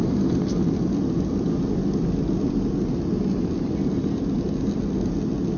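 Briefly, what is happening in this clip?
Steady low roar of a Boeing 757-232's Pratt & Whitney PW2000-series turbofan engines at takeoff thrust, heard inside the cabin during liftoff and the initial climb.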